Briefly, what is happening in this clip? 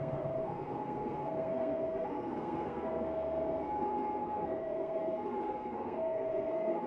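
Passenger train carriages rolling past a level crossing.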